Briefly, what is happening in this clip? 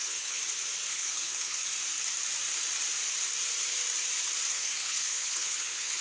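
KATO N-gauge model trains running on the layout's track.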